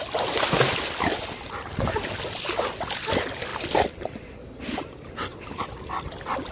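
Water splashing and sloshing as a golden retriever plays in shallow muddy water, in uneven surges, with a quieter stretch about three and a half seconds in.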